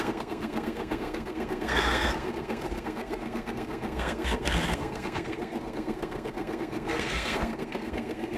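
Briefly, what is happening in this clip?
Benchtop drill press running with a steady motor hum while its bit bores through 3/4" plywood several times, each plunge a short burst of cutting noise.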